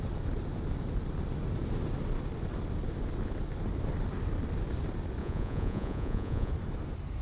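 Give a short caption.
Harley-Davidson V-twin motorcycle riding at road speed, a steady engine drone mixed with road noise.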